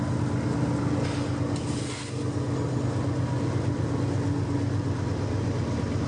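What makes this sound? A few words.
freight train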